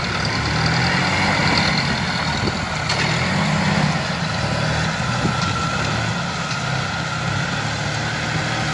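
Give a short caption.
Diesel tractor engine running at steady revs as it drives across the car park, its pitch wavering slightly, with a faint steady high whine alongside.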